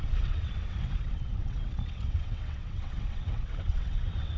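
Wind rumbling on the microphone, with small waves washing over rocks at the water's edge.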